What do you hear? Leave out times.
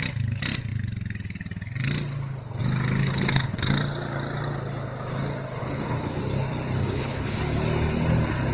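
ATV engine revving up and falling back as the quad drives through a shallow river.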